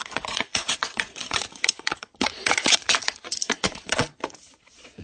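Stiff clear plastic blister packaging crinkling and clicking as it is handled, a run of irregular sharp clicks that stops about a second before the end.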